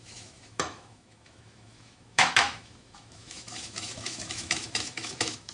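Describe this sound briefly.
Wire whisk beating semolina into egg batter in a stainless steel bowl, its wires clicking against the metal in rapid strokes with a few short breaks.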